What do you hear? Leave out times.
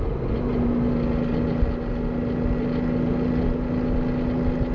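Detroit Diesel 6-71 two-stroke inline six in a 1950 GMC 970 truck, pulling under load, its note slowly rising.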